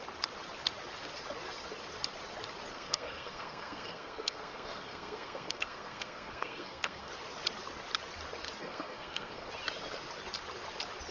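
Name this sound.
stream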